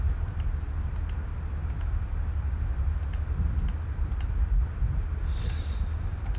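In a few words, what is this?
computer mouse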